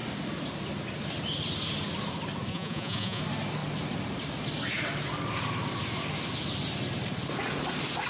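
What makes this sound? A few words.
birds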